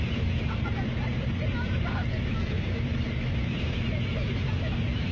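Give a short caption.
A coach's engine running steadily under way, heard from inside the cab as a loud, even drone with a constant low hum, with voices talking in the background.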